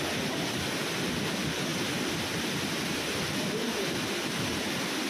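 Waterfall pouring into a pool: a steady rush of falling water.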